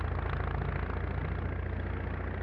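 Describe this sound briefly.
Laser 160 inline twin four-stroke glow engine of a large RC P-51 Mustang model running steadily.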